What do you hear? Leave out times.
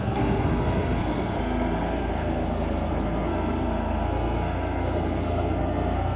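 Massey Ferguson 9500 tractor's diesel engine running steadily under load while pulling a cultivator through dry field soil.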